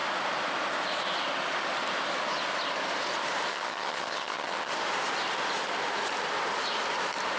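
Steady outdoor background hiss with a few faint short high chirps and two light clicks near the end.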